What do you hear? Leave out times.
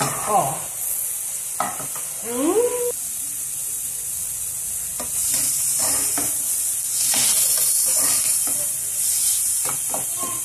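Sliced leeks sizzling in melted margarine in a pan while a wooden spoon stirs them, scraping and knocking against the pan.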